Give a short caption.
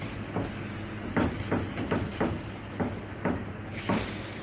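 Silicone spatula stirring cocoa powder into condensed milk in a nonstick frying pan: irregular knocks and scrapes of the spatula against the pan, over a steady low hum.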